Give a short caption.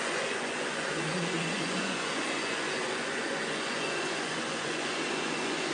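Dyson Light Ball upright vacuum cleaner switched on.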